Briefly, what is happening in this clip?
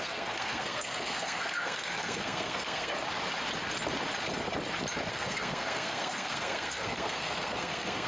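Hailstorm with heavy rain: a loud, steady hiss of rain full of the quick, hard ticks of hailstones striking the ground and outdoor surfaces.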